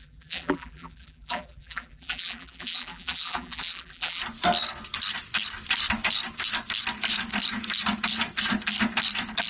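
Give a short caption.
A 12 mm ratcheting wrench clicking as it runs in a brake line bracket bolt. A few scattered clicks come first.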